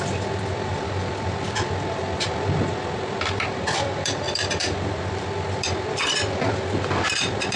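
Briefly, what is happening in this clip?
Kitchen work: water running in bursts, with many sharp clinks of dishes and utensils over a steady hum.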